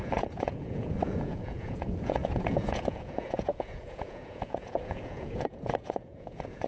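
Mountain bike riding over a wet dirt singletrack: a steady low rumble of tyres on the trail, with frequent sharp clattering knocks and rattles from the bike jolting over bumps.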